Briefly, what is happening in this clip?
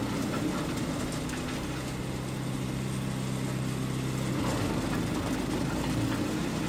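Bystroň Pirana Longa wood chipper with its 14 hp Kohler petrol engine running steadily.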